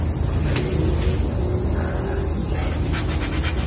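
A rag rubbing and wiping oil off an outboard's lower-unit gearcase, with a quick run of light scrubbing strokes about three seconds in, over a steady low hum.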